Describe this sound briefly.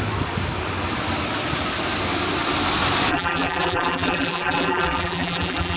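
A large vehicle passing.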